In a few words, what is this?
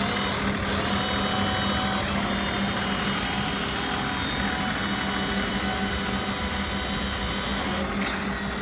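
RC crane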